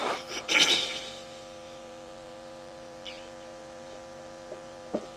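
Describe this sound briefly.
Steady electrical hum with many fixed tones from the sound system during a silent pause.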